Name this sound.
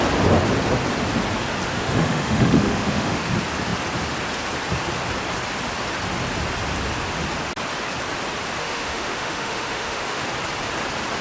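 thunderstorm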